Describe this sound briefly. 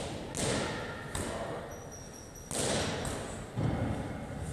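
Wall-ball shots.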